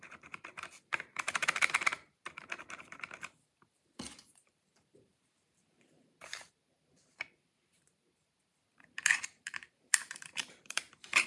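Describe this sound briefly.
Quick clicking and rattling of 3D-printed plastic lock parts being handled and fitted, with a plastic key worked in its keyhole.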